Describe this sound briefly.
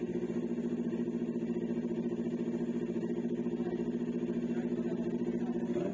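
Kawasaki Ninja 400 parallel-twin engine running through an SC Project slip-on exhaust, idling steadily.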